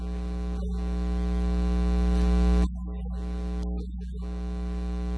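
Electrical mains hum with a buzz. A buzzing tone swells for about two and a half seconds, then cuts off suddenly, and the low hum carries on.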